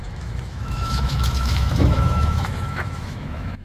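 A police SUV driving off: a steady low rumble, with a thin high tone sounding on and off through the middle.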